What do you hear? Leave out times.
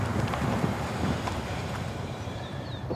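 Street ambience with a car rolling in: a steady hiss of tyres and engine.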